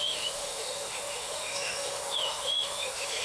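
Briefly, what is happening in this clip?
Small birds chirping in short, high calls throughout, over a steady hiss and a faint continuous hum.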